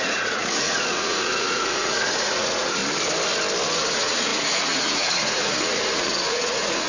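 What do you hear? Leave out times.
Enduro motorcycle engines revving hard across wet, muddy ground, their pitch rising and falling with throttle and gear changes.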